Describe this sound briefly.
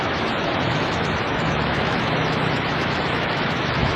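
Swollen, silt-laden mountain river in flood, its fast water rushing past in a loud, steady wash of noise.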